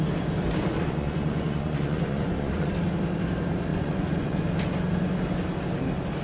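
Wright Pulsar 2 single-deck bus on a VDL SB200 chassis under way, heard from inside the saloon: a steady low engine drone with road noise, and a few light rattles.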